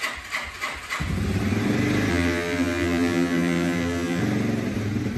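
1989 Yamaha TW200's single-cylinder four-stroke engine cranking for about a second and a half, then catching and settling into a steady idle on full choke: a complete cold start, the bike not having run that day.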